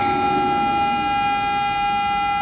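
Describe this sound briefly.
Civil-defence air-raid sirens across the city sounding a long, steady wail at several pitches at once, the yearly 18 September memorial alarm.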